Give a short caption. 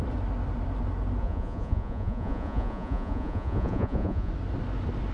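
Car ferry under way: a steady low engine drone with water and wind noise on the microphone.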